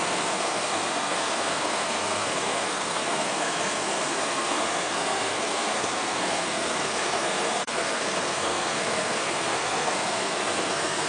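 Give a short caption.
Flowing water rushing steadily, with no change in level.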